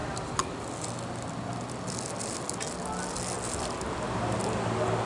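Peanut shells being cracked and picked apart by hand: a sharp crack about half a second in, then a run of fine, dry crackling from about two to three and a half seconds.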